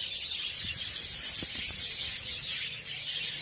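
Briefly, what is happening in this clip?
A flock of budgerigars chattering and chirping continuously, a dense high twittering that never stops.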